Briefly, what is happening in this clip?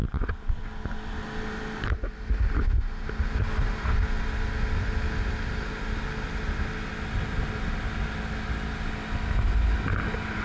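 Evinrude 115 outboard motor running steadily at towing speed, a constant drone, with wind buffeting the microphone. The sound dips briefly a few times.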